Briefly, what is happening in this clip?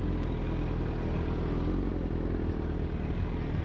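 Sport motorcycle engine running at low revs while the bike rolls slowly.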